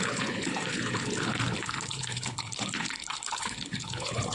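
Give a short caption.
Beef noodle soup boiling in a pot: a steady bubbling hiss with many small pops and ticks.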